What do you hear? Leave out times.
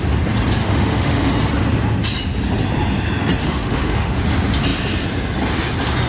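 Freight train cars rolling past at close range: a loud, steady rumble of steel wheels on rail, with a few sharp clicks over the rail joints.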